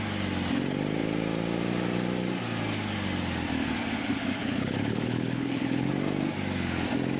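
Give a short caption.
Small petrol engine of a lure-coursing winch, revving up and down over and over.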